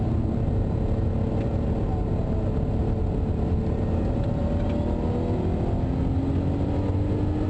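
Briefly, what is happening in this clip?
Ruf CTR "Yellow Bird" twin-turbocharged, air-cooled flat-six driven hard on track, heard from inside the cabin. The engine note repeatedly climbs under acceleration and falls away off throttle, over a loud, steady low rumble of engine and road noise.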